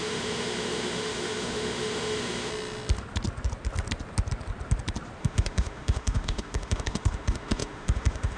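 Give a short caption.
Typing on a ThinkPad laptop keyboard.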